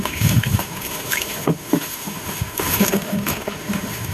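Scattered knocks and bumps of gear and catch being handled in a canoe, with one sharper knock about a third of the way through.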